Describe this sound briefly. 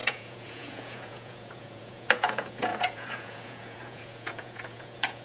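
Scattered clicks and knocks of Ethernet cable plugs going into the ports of small network AV encoder and decoder boxes while the boxes are handled on a wooden desk, over a low steady hum.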